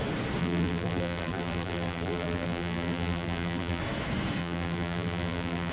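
Steady low rumble of room noise in a hall, with a few faint ticks in the first half.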